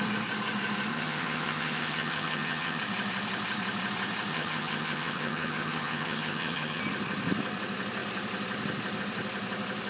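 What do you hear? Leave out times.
Large truck's engine idling steadily, with a few separate sharp knocks and clanks now and then.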